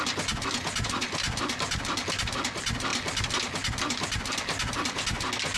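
Old black stationary diesel engine with a large flywheel, running slowly and steadily: a regular beat of low thuds about twice a second, with sharp metallic clicks between them.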